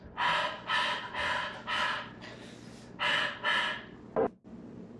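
A man's voice making a run of short, breathy, exaggerated gasps: six in quick succession, then two more after a pause. A single sharp knock comes near the end, followed by faint steady room hum.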